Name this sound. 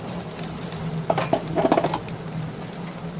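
stirring spoon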